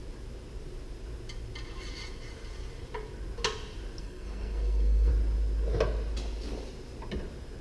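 Light clicks and knocks of hands working in a Chevrolet Ecotec engine bay as the oil dipstick is pushed back into its tube, a few scattered ticks, with a sharper knock near the end. A low rumble swells up around the middle.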